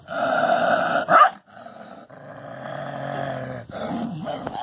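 A dog growling in several stretches, broken off abruptly between them, with a brief louder burst about one and a half seconds in.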